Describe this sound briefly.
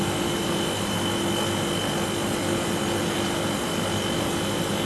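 Steady machine hum of kitchen equipment with a faint high whine, broken by a few sharp knocks of a sushi knife on the plastic cutting board.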